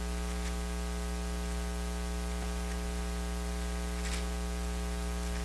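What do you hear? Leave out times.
Steady electrical mains hum with a buzzing stack of overtones and a background hiss from the sound system. A few faint, brief noises rise above it now and then.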